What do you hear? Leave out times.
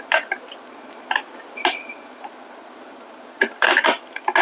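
A 19 mm open-end steel wrench clinking against the nut of a coffee grinder's panel-mount start button as the nut is worked loose: a scatter of short, separate metal clicks.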